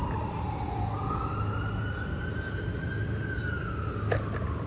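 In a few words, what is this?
siren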